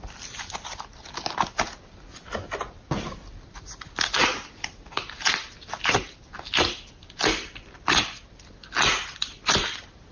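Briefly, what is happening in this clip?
Hands handling a clear plastic tub of rainbow-layered soft clay. The tub crackles and clicks, and the clay makes tearing sounds as it is pulled apart, in irregular sharp bursts with short pauses.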